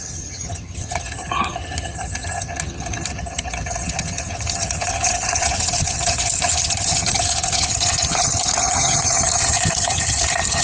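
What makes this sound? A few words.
wood fire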